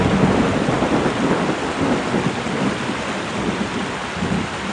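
Steady rain with a rolling rumble of thunder, loudest at the very start and slowly dying away.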